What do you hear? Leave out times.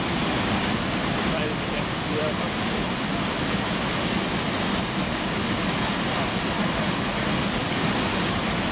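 Abrams Falls, a large waterfall pouring into its plunge pool, heard close by as a loud, steady, unbroken rush of falling water.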